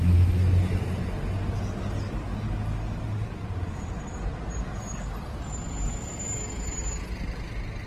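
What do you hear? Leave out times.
Engine of a large road vehicle running close by in street traffic.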